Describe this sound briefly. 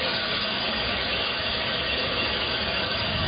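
FIAT 7131 diesel railcar running steadily.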